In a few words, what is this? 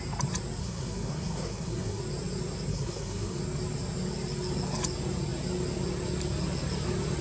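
engine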